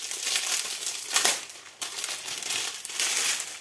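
Plastic packaging crinkling and rustling as it is handled, with a louder crackle about a second in.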